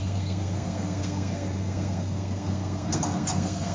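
Large gas wok burner burning with a steady low rush under a carbon-steel wok, with a few short metal clinks and scrapes of the ladle against the wok about a second in and again near the end as the paneer is tossed.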